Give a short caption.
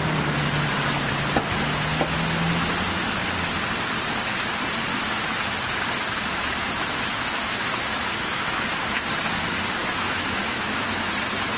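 Fountain water splashing steadily as a ring of arcing jets falls into the basin.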